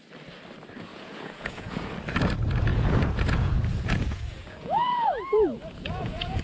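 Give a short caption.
Skis sliding and scraping over snow, with wind buffeting the helmet camera's microphone.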